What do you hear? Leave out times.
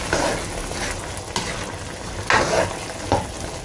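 A vinegar and soy sauce braising liquid sizzling faintly as it heats in a stainless steel wok.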